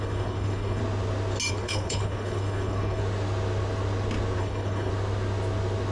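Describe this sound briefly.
A utensil clinking a few times against a small ceramic bowl while avocado is scooped into it.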